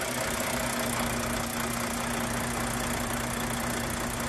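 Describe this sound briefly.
Volvo six-cylinder diesel engine of a 2017 Volvo VNM truck tractor idling steadily, heard close at the open engine bay.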